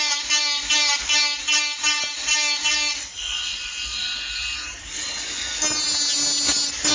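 Small electric rotary tool with a burr grinding a titanium knife pocket clip in short repeated touches, about three a second, pitting the surface into a rough stone-like texture. A little past the middle the burr comes off the metal and the tool runs on its own for about two seconds, then goes back to touching the clip.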